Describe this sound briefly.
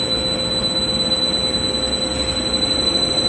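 A 5-litre double sigma blade kneader mixer's drive running as its blades turn forward and are sped up: a steady high whine over a running noise that grows gradually louder.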